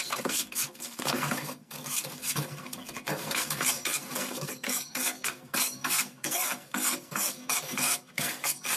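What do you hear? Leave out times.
Rapid, irregular scraping and clinking, as of hand tools working through debris, going on almost without pause and broken by a couple of brief lulls early on.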